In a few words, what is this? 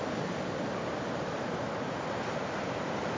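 ocean waves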